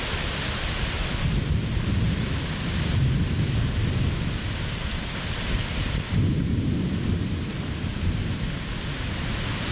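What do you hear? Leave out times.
Torrential rain pouring steadily in a severe thunderstorm.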